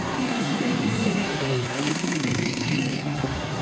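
A car engine passing close by in street traffic, its pitch shifting slightly as it goes.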